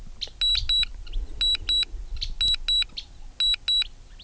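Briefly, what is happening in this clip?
DJI drone remote controller beeping its return-to-home alert.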